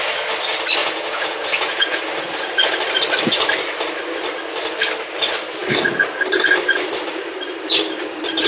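Ride inside a moving bus: a steady hiss with irregular light clicks and rattles, a few sharper ones standing out.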